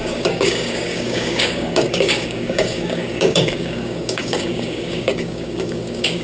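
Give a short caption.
A metal slotted spoon stirring a wet rice-and-cocoa mixture in a stainless steel pot, with irregular scrapes and clinks of metal against the pot's sides and bottom.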